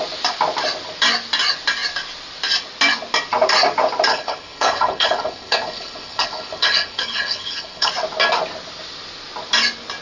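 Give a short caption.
Metal spatula scraping and stirring chopped onions in a metal kadai, with the hot oil sizzling under irregular clacks of metal on metal.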